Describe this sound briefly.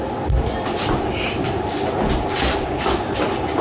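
Metal lever corkscrew pulling the cork from a wine bottle.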